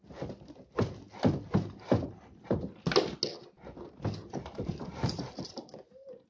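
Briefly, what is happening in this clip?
Brushtail possum making a rapid, irregular run of harsh, rasping hisses, the noise of a possum disturbed and cornered in its hiding place.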